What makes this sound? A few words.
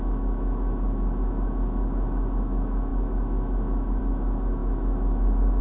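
engine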